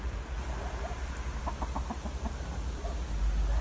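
A faint bird call about two seconds in: a quick run of about seven short notes.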